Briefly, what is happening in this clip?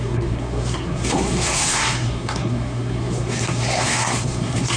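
Soft rustling and sliding of a person shifting position on a martial-arts floor mat.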